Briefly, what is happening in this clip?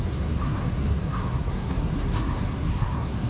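Outdoor background.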